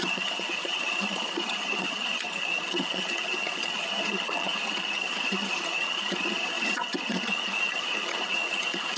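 A steady, high-pitched chorus of frogs calling together. A few sharp clicks sound over it, the loudest about seven seconds in.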